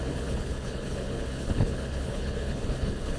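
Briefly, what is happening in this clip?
Wind noise rumbling on the microphone over the steady running of a 2015 Can-Am Spyder RT's three-cylinder engine as the trike cruises at a constant speed.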